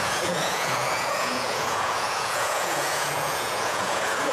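Several 1:10 electric RC off-road buggies racing, their brushless motors giving faint high whines that rise and fall in pitch over a steady noisy background in a large indoor hall.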